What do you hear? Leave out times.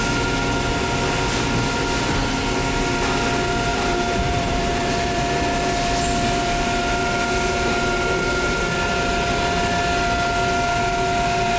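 Injection molding machine running: a steady mechanical hum and noise with a high whine.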